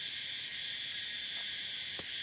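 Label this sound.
insects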